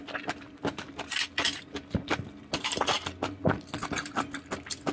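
Metal chopsticks clicking and scraping against scallop shells: a string of quick, light, irregular clinks and taps.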